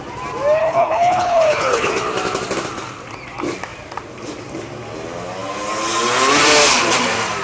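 Freestyle motocross dirt bike engine revving as the bike accelerates toward the jump ramp. The pitch climbs and it gets louder, peaking just before the take-off, with a sharp blip of throttle near the end.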